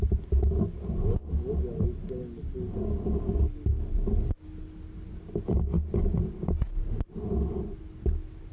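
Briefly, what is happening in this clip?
Underwater sound picked up by a submerged camera.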